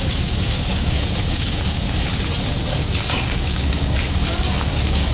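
Rice stir-frying in a very hot oiled pan with egg: a steady sizzle, with a few short clicks of stirring here and there.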